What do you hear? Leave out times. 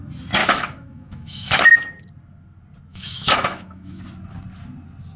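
Sheets of drawing paper being handled and turned over.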